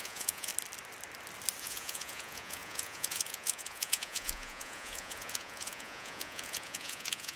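Wood campfire crackling and popping, a run of quick, irregular snaps over a steady rushing hiss.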